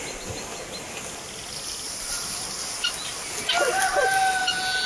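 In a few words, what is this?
rooster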